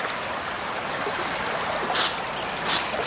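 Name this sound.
water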